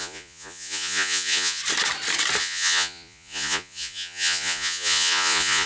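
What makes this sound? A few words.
paper packaging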